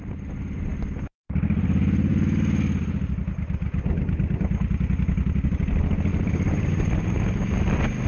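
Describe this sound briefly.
Cruiser motorcycle engine running steadily at road speed, heard from the rider's seat.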